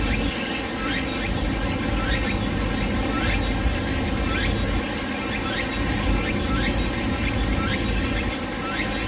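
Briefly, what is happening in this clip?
Cicadas singing: a steady high shrill chorus with a fast, repeating pulsed call over it, including tsukutsukuboshi (Meimuna opalifera), the cicada of late summer.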